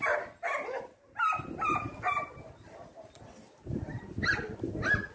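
Dog yipping and whining: a quick string of short high-pitched calls in the first two and a half seconds, then two more near the end.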